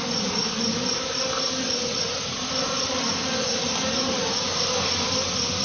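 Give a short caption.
Honeybees flying around an opened top-bar hive, a faint steady hum. Many bees are in the air because the hive has no entrance open yet.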